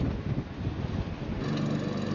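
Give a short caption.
Gusty wind buffeting the microphone.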